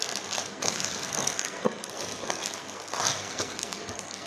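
Cardboard parcel being handled and opened, with plastic-wrapped picture frames slid out: scattered rustling and crinkling with a few short scrapes and taps.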